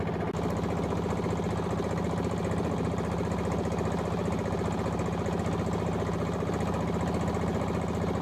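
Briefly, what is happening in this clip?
A small wooden river boat's engine running steadily underway, with a rapid, even chugging.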